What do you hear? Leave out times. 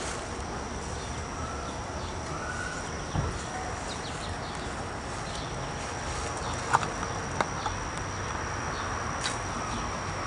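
Insects trilling in one steady high note, with a few sharp knocks scattered through.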